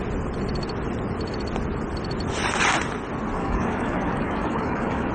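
Steady low outdoor rumble of riverbank background noise, with a brief rustle about two and a half seconds in.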